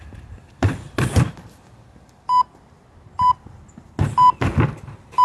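Kicks thudding against a freestanding kick bag, mixed with a workout interval timer beeping about once a second. Three short beeps are followed by a longer beep near the end, the countdown that marks the end of a round.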